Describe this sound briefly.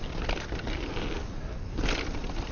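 Devinci Wilson downhill mountain bike rolling fast down a packed-dirt trail: steady tyre noise and wind rumble on the microphone, with occasional sharp knocks and rattles from the bike over bumps.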